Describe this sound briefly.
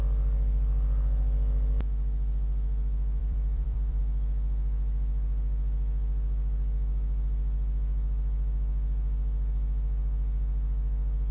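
Steady low electrical mains hum with its overtones.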